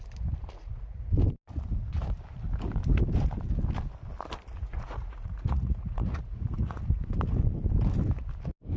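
Footsteps on a loose gravel and limestone trail, many short crunching steps, with the sound dropping out for an instant about one and a half seconds in and again near the end.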